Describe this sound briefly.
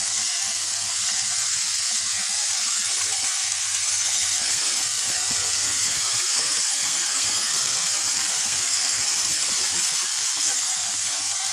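A steady, even hiss that holds level, with no clear rhythm, clatter or tone in it.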